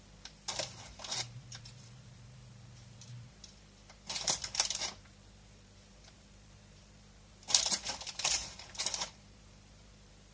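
A plastic bag of salt crinkling and rattling in three short bursts, each about a second long, as a hand digs into it for pinches of salt.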